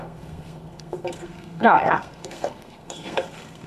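Scattered light clinks and knocks of kitchen dishes and utensils on a countertop and a metal saucepan, with one short spoken word about halfway through.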